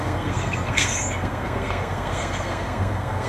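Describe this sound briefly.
Birds calling at a wading-bird rookery: many short, high chirps and squawks scattered over a steady background hiss.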